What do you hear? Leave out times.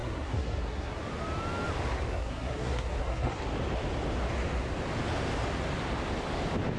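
Ocean surf washing onto a sandy beach.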